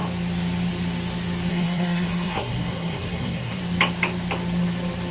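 Steady low machine hum, with a few light clicks and taps about two and a half seconds in and again around four seconds in.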